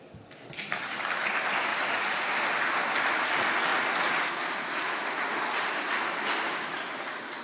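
Audience applauding: the clapping starts about half a second in, swells, then fades away toward the end.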